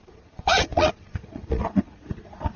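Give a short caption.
Short calls from a family of mute swans and cygnets.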